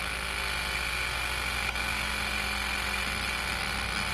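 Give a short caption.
Seagate ST3211A (relabelled Conner CFS210A) hard drive spinning with a steady whine while its head actuator seeks continuously under a seek-time benchmark, a dense mechanical chatter.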